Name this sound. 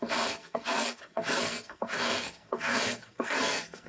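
kinetic sand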